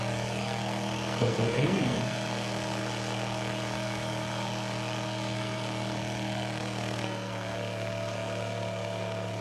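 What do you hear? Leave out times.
Supercharged V8 muscle car doing a burnout.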